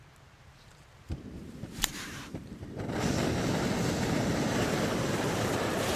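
Small canister camp stove being lit: a soft gas hiss as the valve is opened, a sharp click of ignition about one and a half seconds in, then the burner catches about two and a half seconds in and burns with a loud, steady rushing hiss.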